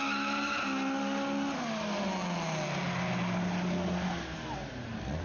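Car engine revved hard with its tyres squealing. The revs hold high, fall and settle lower about one and a half seconds in, dip near the end, then climb again.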